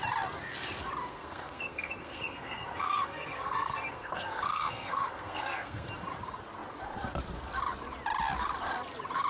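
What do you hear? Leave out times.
Domestic fowl calling outdoors in a run of short, repeated calls.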